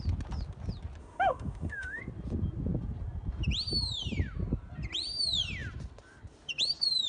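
A flock of domestic pigeons taking off and circling, with wing flapping over a low rumble. From about 3.5 seconds in, three loud sweeping whistles come about a second and a half apart, each rising and then falling in pitch.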